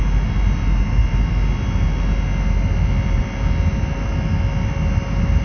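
Isuzu NPR dump truck running with its bed raised on a newly installed hydraulic dump hoist: a steady machine hum over a low rumble.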